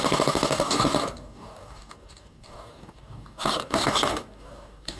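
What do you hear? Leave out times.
Airsoft guns firing rapid bursts of shots.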